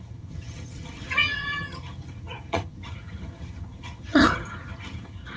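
A pet cat meowing once, a short wavering call about a second in. A few seconds later comes a single sharp thump, the loudest sound, among faint rustling and clicks.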